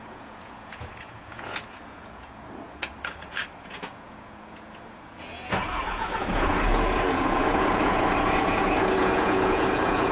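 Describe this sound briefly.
A few light clicks.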